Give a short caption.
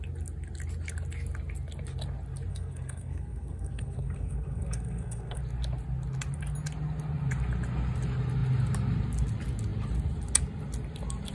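A cat eating wet food from a plate close up: wet chewing with many small clicks and smacks.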